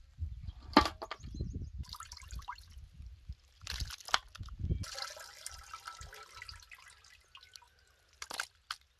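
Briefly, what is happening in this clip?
Water splashing and trickling in irregular spells, with scattered knocks.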